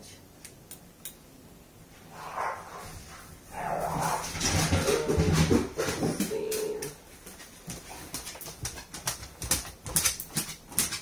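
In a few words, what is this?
scissors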